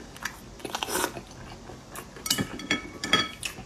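Close-miked chewing with wet mouth clicks and smacks, in bursts about a second in and again from two and a half to three and a half seconds.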